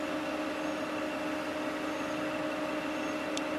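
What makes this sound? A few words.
hum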